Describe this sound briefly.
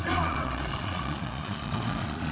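Movie soundtrack played loud through a Sony HT-S40R 5.1 soundbar system: a dense, steady rumble with heavy bass.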